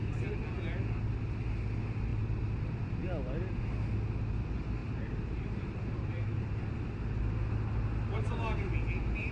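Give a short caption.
Steady low hum of idling police vehicle engines, with faint, indistinct voices in the background.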